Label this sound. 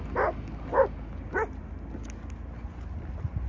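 dog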